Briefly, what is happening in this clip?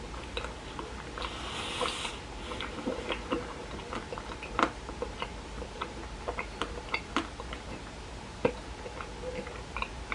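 Chewing a macaron with the mouth closed: scattered soft clicks and smacks of the jaw and lips, over a faint steady hum.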